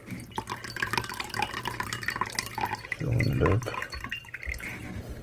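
Water trickling and dripping from the partly unscrewed drain pump filter of a Kenmore front-load washer into a shallow plate, briefly louder a little past halfway. It is the standing water left in the washer by a drain that will not empty, the F21 fault.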